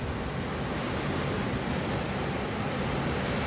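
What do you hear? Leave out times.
Sea waves washing on the shore, with wind buffeting the microphone.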